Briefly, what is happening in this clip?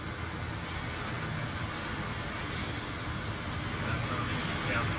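Car engine idling steadily under a low hum, with faint voices in the background.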